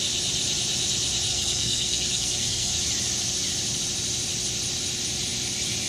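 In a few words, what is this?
insects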